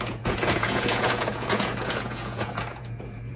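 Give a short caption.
Plastic bag of shredded cheddar cheese crinkling as the cheese is pinched out and sprinkled onto a baking sheet, in several bursts of rustling with small clicks between. A steady low hum runs underneath.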